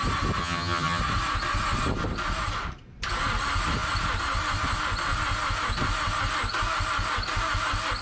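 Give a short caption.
Mazdaspeed6's turbocharged 2.3-litre four-cylinder being cranked over on the starter in four long bursts separated by short pauses, a steady starter whine over the even chug of the compression strokes. The engine is not starting: a no-start that the owner is still chasing, now and then trying to kick.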